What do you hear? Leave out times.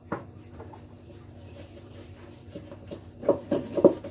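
Wooden spoon beating butter and icing sugar into frosting in a stainless steel mixing bowl: a fast rattle of strokes against the ringing metal bowl.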